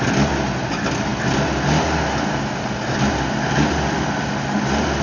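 1952 GMC truck's straight-six engine idling steadily just after starting, on its first run after sitting for over 20 years.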